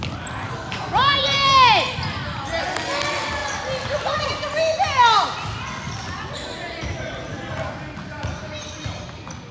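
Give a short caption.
Youth basketball game on a hardwood gym floor.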